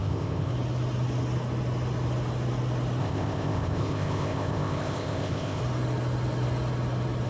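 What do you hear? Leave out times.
Case IH 2388 combine running steadily.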